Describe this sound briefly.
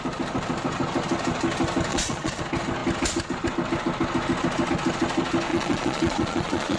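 Single-cylinder diesel engine of a walk-behind power tiller being hand-cranked.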